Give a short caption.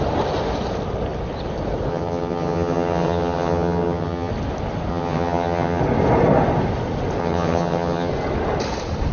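Steady wind and water noise at the shoreline.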